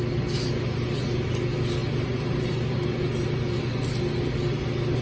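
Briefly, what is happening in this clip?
Steady low mechanical hum with an even, unchanging pitch, and faint scattered ticks over it.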